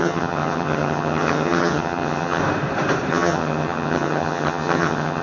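Passenger train running on the rails, heard from inside the carriage: a steady rumble and rattle, with a clack from the wheels about every second and a half.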